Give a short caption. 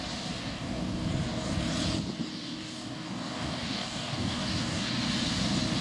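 Case IH Axial-Flow 5088 combine harvester working in barley: a steady drone from its diesel engine and machinery, with a broad rushing hiss over it.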